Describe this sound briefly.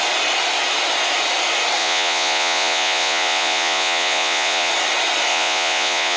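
iTeraCare THz health blower wand running.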